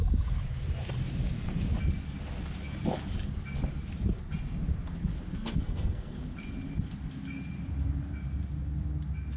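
Suzuki GSX-R750's inline-four engine idling with a steady low rumble, a loud bump at the very start and a few sharp clicks and knocks on top.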